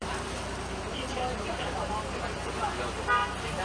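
Inside a city bus: the engine's steady low rumble under nearby voices, with one short vehicle horn toot about three seconds in.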